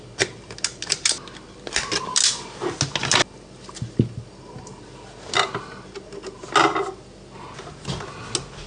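Irregular clicks, taps and short scrapes of hand tools and plastic electrical fittings being handled, busiest around two to three seconds in.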